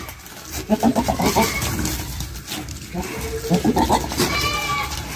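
Sirohi and Ajmera goats bleating several times, the calls a couple of seconds apart.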